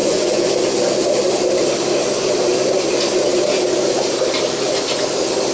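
Steady sound of water running through a guppy tank's circulation pipes.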